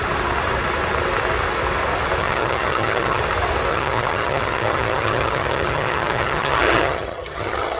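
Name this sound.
blow dryer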